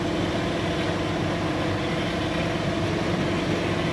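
A two-wheeler's engine running steadily at an even pitch.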